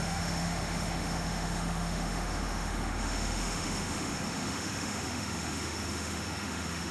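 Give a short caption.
Car driving, heard from inside the cabin: a steady low engine hum under tyre and road noise.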